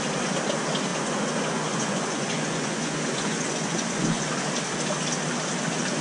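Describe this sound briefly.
Steady, even hiss of running water in a large aquarium, with a few faint ticks.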